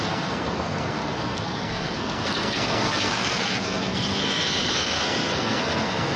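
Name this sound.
traffic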